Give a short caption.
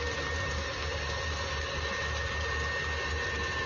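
KitchenAid tilt-head stand mixer running steadily, its motor humming with a constant high whine as the flat beater paddle works a sticky dough.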